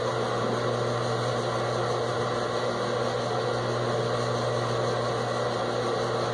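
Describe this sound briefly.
Steady low electrical hum with a whirring hiss over it, unchanging throughout.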